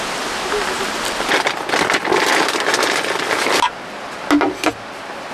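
Steady rushing of a valley stream, overlaid about one and a half seconds in by dense rustling and scuffing as someone climbs into a tent over its bedding. The stream noise cuts off suddenly about three and a half seconds in, leaving a quieter background with one short hum near the end.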